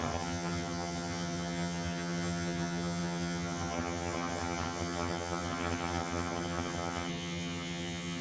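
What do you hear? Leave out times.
Woodland Mills HM122 portable bandsaw mill running, its Kohler gas engine under load as the blade saws a board along a telephone-pole log.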